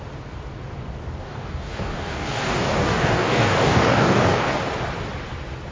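Sea waves washing on a beach: a soft rush of surf that swells about one and a half seconds in, peaks near the middle, and fades away again.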